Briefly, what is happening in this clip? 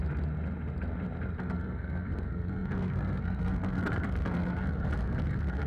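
Land Rover 300Tdi four-cylinder turbo-diesel engine revving up and easing off under load as the truck crawls over rocks, with knocks and clatter from the chassis.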